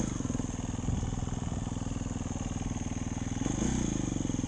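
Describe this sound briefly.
Dirt bike engine running at low speed, its pitch rising and falling with the throttle several times.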